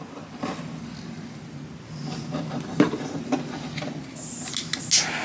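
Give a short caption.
A lighter clicked a few times and lit.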